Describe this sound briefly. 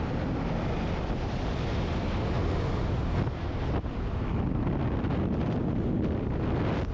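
Loud, steady rush of wind and aircraft engine noise at the open door of a skydiving jump plane, buffeting the microphone.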